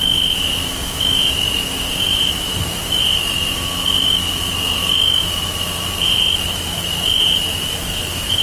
Unnamed Road, Aminteo, Greece - Night sounds in the field
Record by: Alexandros Hadjitimotheou
Περιφέρεια Δυτικής Μακεδονίας, Αποκεντρωμένη Διοίκηση Ηπείρου - Δυτικής Μακεδονίας, Ελλάς, 28 August 2021